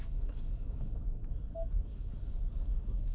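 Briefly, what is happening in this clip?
Car driving along a rough country lane, heard from inside the cabin: a steady low rumble of engine and tyres.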